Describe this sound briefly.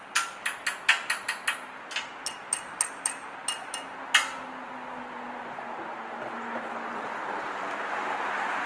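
A metal roadside handrail struck over and over with a rod.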